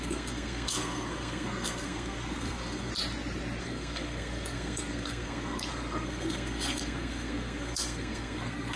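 Close eating sounds: scattered soft clicks and wet smacks of chewing and of fingers handling and peeling saucy butter garlic shrimp, with three sharper clicks standing out.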